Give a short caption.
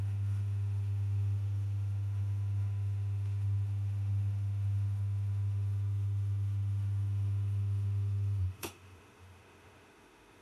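Electric meat slicer running: a steady, deep motor hum with a faint high whine above it.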